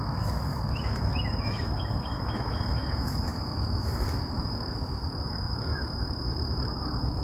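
Low wind rumble on a phone microphone outdoors, with a steady high thin whine. About a second in, a bird gives a quick run of five or so short calls.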